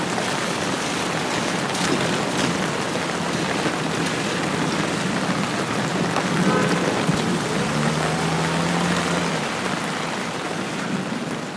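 Steady, even hiss of noise across the whole range, fading out over the last couple of seconds; a faint low hum joins it from about eight to nine and a half seconds in.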